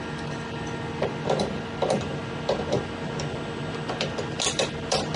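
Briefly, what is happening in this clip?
Irregular sharp metallic clicks and clanks from a lathe tool post being handled during a manual tool change, over a steady machine hum.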